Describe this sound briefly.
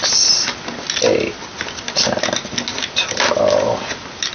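Loose wooden Prismacolor pencils clicking and clattering against one another and the tabletop as they are gathered and sorted by hand.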